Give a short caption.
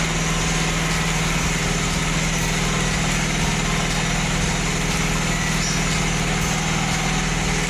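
Microwave oven running with its outer case removed, after its button keypad was repaired: a steady low hum over a continuous whir.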